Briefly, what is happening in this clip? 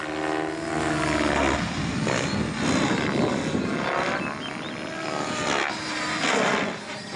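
Thunder Tiger Raptor E700 electric RC helicopter on Zeal Energy rotor blades flying aerobatics overhead. Its rotor and motor give a pitched hum that bends up and down as the headspeed and load change. It is broken by about half a dozen short, loud swells of blade noise as the rotor is loaded in manoeuvres.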